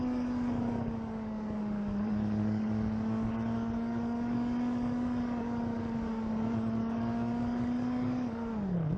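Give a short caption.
Suzuki race motorcycle's engine at racing speed, heard from a camera mounted on the bike. The engine note holds high.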